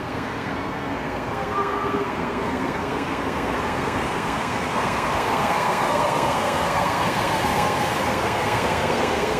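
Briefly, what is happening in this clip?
Tokyo Metro 05 series subway train pulling into an underground station and braking: a steady running noise from the wheels on the rails.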